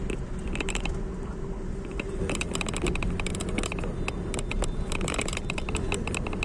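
A road vehicle on the move, heard from on board: steady engine and road rumble with a faint steady hum, and short rattling clicks scattered throughout.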